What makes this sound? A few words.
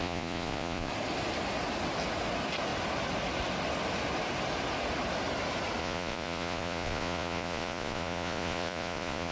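stream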